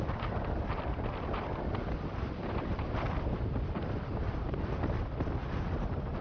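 Strong wind buffeting the microphone in a steady low rumble.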